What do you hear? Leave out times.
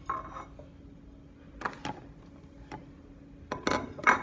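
Metal spoon stirring a thick wet mixture in a stainless steel pot, scraping and clinking against the sides.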